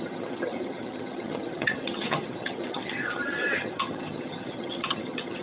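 Metal spoon clinking and scraping against a ceramic bowl as it cuts into a cooked stuffed bell pepper: about four sharp clinks, over a faint steady hum.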